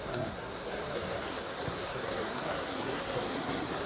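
Steady rush of breaking waves and surf in a rough inlet, with wind buffeting the microphone.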